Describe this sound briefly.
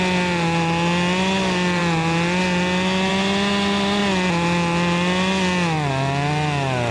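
Two-stroke chainsaw idling steadily.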